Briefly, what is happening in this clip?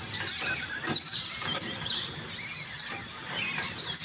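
Many wild birds chirping and calling in bushland, with a few sharp knocks scattered through as people handle the camper trailer.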